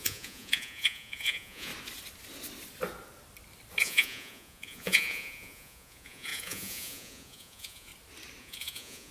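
Scattered small metallic clicks and taps as the disassembled carburetor of a 2006 Arctic Cat 400 ATV is turned over and handled by hand on a workbench, with its float bowl off.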